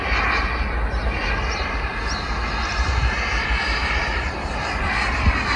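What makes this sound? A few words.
model jet turbine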